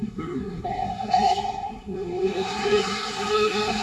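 Narrow-gauge steam locomotive's whistle blowing. A shorter blast comes first, then a long one starts about halfway in and rises slightly in pitch, with steam hissing behind it.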